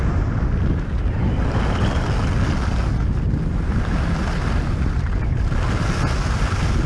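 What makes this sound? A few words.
skiing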